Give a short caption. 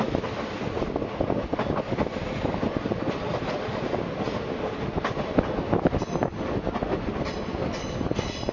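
Passenger train running along the track, with continuous rumble and wheel clatter, heard from an open coach door.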